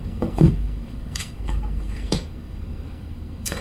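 Tarot cards being handled and drawn from a deck: a few light snaps and flicks of card stock, the sharpest about half a second in, and another near the end.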